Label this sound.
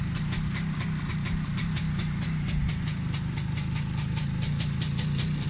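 motorcycle engine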